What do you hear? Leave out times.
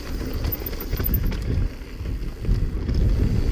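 Mountain bike descending a rough, stony trail: tyres rumbling over rock, the bike rattling.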